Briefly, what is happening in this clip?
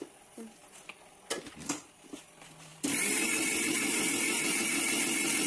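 A knife taps lightly on a plastic chopping board as tomatoes are diced.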